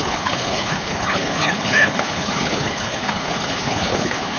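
Busy outdoor water-park pool: a steady wash of splashing water, with a few short, high distant children's shouts about one to two seconds in.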